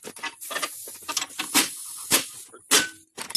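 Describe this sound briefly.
Metal clattering and clinking.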